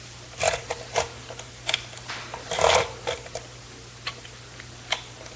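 Light, irregular plastic clicks and taps of LEGO pieces being handled, with a small cluster about two and a half seconds in, over a faint steady low hum.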